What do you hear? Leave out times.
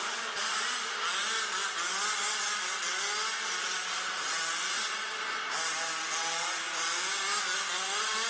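Zenoah 29cc two-stroke engine with a Samba tuned exhaust pipe in an MCD W5 1/5-scale RC car, revving up and down over and over, its pitch rising and falling as the car is driven.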